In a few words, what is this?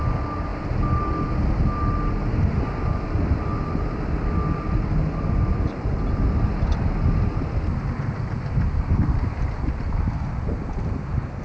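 backup alarm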